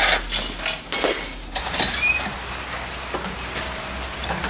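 A door being opened and shut: a string of clicks, knocks and scuffs with a short squeak partway through and a loud clunk near the end.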